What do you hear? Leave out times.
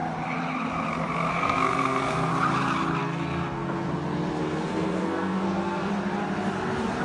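Several small race cars' engines running on an oval track, overlapping pitches rising and falling as they accelerate and lift through the bends.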